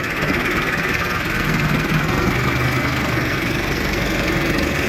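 Tractor engine picking up and running steadily under load as its front bucket is raised to drag tree roots out of a blocked drain by a rope. It grows louder over the first second, then holds a steady hum.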